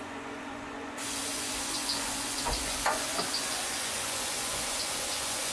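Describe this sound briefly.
Fadal CNC vertical machining center cutting under flood coolant: a steady hiss of coolant spraying over the work while the spindle runs a high-spiral high-speed-steel tap into the holes.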